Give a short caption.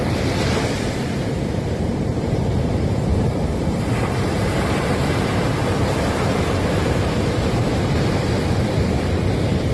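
Ocean surf breaking on a sandy beach: a steady rushing wash of waves.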